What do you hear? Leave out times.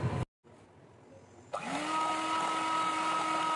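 Electric hand mixer whisking eggs and sugar in a glass bowl: the motor spins up quickly to a steady whine.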